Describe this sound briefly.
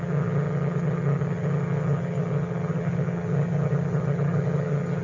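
A river boat's outboard motor running steadily at cruising speed: a constant drone with no change in pitch or throttle.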